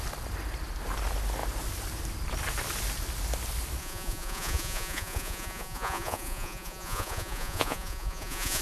path of seasons, vineyard, piramida - uphill walk through high grass, breathing
Maribor, Slovenia, 29 May 2014